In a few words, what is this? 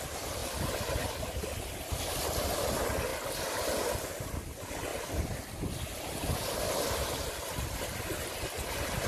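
ocean waves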